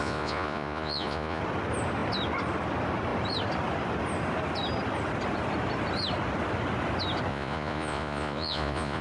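Steady road noise of a car driving, with a short high falling chirp repeating about once a second. A pitched, drawn-out call or tone starts just before the end.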